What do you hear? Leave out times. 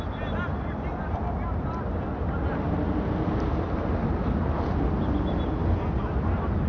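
Outdoor ambience at a soccer pitch: a steady low rumble with faint distant voices from the field and a few brief high tones.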